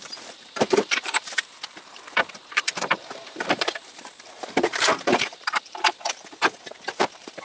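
Irregular, sharp clinks and knocks of metal tools and parts being handled on an old car body.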